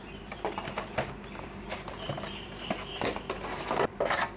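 A cardboard headphone box and its molded insert tray being handled as the tray is lifted out: scattered taps, scrapes and rustles of cardboard, with a faint short squeak midway and the loudest handling in a cluster near the end.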